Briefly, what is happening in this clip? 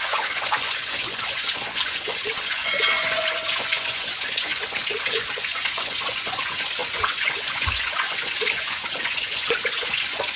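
Water trickling and splashing steadily.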